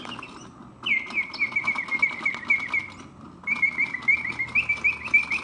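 Early-1970s Karl Griesbaum double singing bird cage automaton singing: its bellows-blown whistle makes rapid warbling trills in two long phrases with a short break about halfway through. Faint, quick mechanical clicking from the clockwork movement runs underneath.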